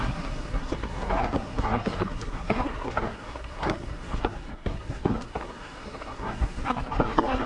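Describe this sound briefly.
Transition Spire 29er enduro mountain bike descending a rough trail at speed: tyres running over loose dry dirt and the bike clattering over bumps in a constant stream of short knocks and rattles, over a steady rumble of wind on the camera microphone.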